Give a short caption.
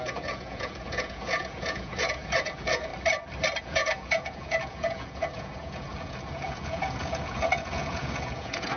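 Sheet-metal work on car silencers.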